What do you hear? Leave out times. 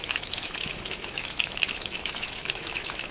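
Water dripping from a rock overhang: a faint, steady patter of many small irregular drops.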